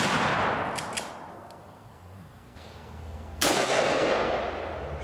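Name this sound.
rifle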